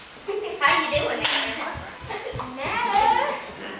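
Several young girls' voices chattering, with scattered hand clapping.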